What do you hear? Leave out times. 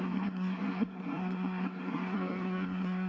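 Small boat's electric motor running under way, a steady whine over a rushing hiss.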